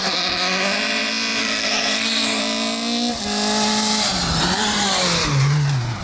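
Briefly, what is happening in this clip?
Rally cars driven flat out on a gravel stage, one after the other: each engine revs high, its note climbing through the gears and dropping sharply at each shift or lift as the car passes and pulls away.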